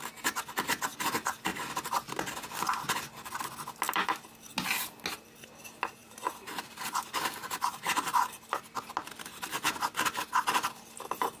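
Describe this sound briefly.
Carving knife shaving curls off a wooden spoon blank by hand: a rapid, irregular run of dry scraping strokes with short pauses and a few sharper clicks.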